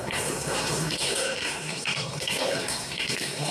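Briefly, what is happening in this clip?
Green chillies frying in bubbling hot oil in a small tadka ladle: a sizzle with irregular sharp crackles and pops.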